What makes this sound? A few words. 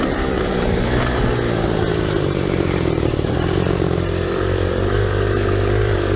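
pit bike engine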